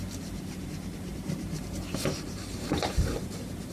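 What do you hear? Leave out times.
Glue stick rubbed along the paper side flaps of an envelope: faint scraping with a few soft clicks and paper taps.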